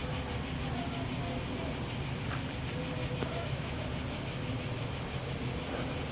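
Insects singing in the roadside vegetation: a steady, high-pitched buzz that pulses rapidly and evenly.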